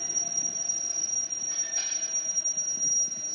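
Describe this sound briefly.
Bombardier Toronto Rocket subway train pulling into the station and braking.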